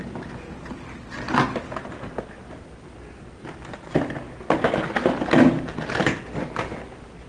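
Carded toy cars in plastic blister packs being handled and set down: faint plastic-and-cardboard clicks and rustles, one about one and a half seconds in, then a flurry from about four to six and a half seconds, the loudest a little after five and a half seconds.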